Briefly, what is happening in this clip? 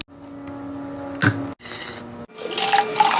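Milk poured from a plastic jug into a glass carafe.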